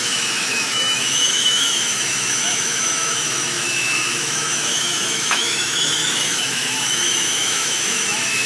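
Small remote-control toy helicopter flying, its electric motor and rotors giving a steady whine whose pitch wavers slowly up and down. About five and a half seconds in there is a sharp click, and the whine briefly jumps higher.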